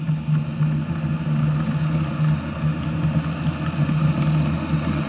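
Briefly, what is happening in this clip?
HO-scale model train (Roco Renfe Class 307 diesel locomotive hauling tank wagons) running on the track. Its motor hums and its wheels rumble, growing louder as it approaches and is loudest as it passes close. Sharp clicks from the wheels over rail joints come through in the quieter stretch later on.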